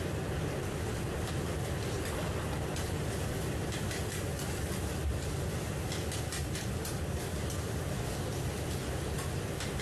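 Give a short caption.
Steel spatula and scraper clicking and scraping on a teppanyaki griddle as egg fried rice is chopped and turned, over a steady low rumble.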